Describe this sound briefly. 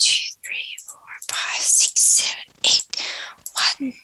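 A child whispering quietly to herself in many short, breathy bursts, without voiced speech.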